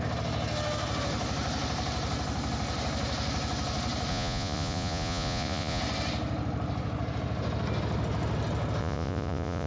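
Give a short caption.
Homemade circular table saw driven by a small stationary engine, the engine running steadily while the spinning blade rips wooden planks lengthwise.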